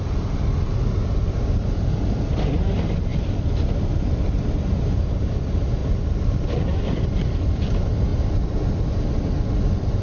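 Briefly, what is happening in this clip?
Steady low rumble of a car driving on snowy roads, heard from inside the cabin, with a few brief scratchy sounds now and then.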